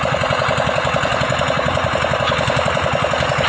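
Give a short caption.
Water-pump engine running steadily with a fast, even knocking beat.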